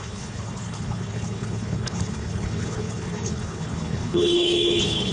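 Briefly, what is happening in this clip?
Steady low rumble of distant traffic.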